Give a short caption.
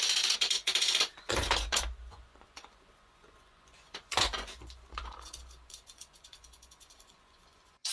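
Workshop sounds in sequence: irregular knocks and clatters of wooden parts being fitted by hand.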